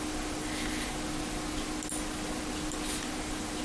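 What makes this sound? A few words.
computer mouse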